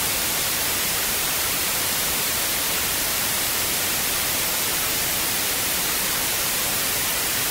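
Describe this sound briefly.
Loud, steady white noise: an even hiss with no changes, strongest in the highs.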